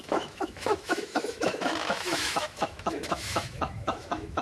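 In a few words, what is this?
laughter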